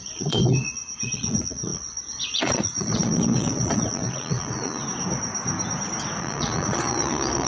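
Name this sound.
kayak paddling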